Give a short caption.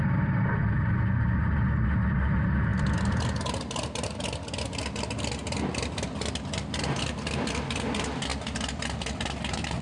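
1988 Mustang drag car's engine idling with a steady low drone, heard from inside the cabin.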